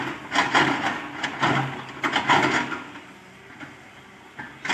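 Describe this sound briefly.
A cow licking another cow's hide.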